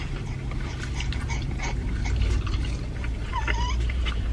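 Small chewing and food-handling clicks over a steady low hum, with a brief whimpering coo from an infant about three and a half seconds in.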